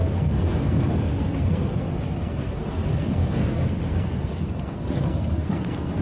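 Tatra T6A5 tram running along the track, heard from inside the passenger cabin: a steady low rumble of wheels and running gear. A faint high whine joins near the end.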